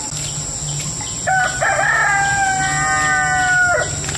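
A rooster crowing once: one long call of about two and a half seconds, starting about one and a half seconds in and cutting off sharply.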